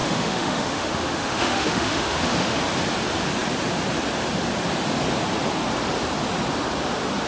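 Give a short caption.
Surf breaking on a sandy beach: a steady rush of waves that swells a little now and then.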